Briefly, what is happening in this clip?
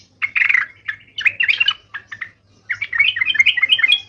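Yellow-vented bulbul singing in vigorous, repeated bursts of rapid notes.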